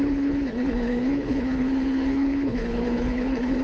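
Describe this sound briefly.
Peugeot 306 Maxi kit car's engine heard from inside the cabin at full rally pace. The note climbs and falls over and over, with quick drops between rises as the driver changes gear and lifts for corners.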